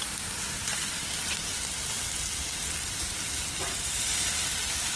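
Fish on bamboo skewers grilling over hot charcoal, a faint steady sizzle with a few small clicks, as scallion oil is spooned over the fish and drips onto the coals.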